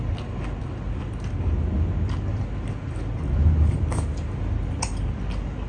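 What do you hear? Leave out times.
A person chewing and smacking on pork trotters and rice eaten by hand, with many short wet clicks and squelches.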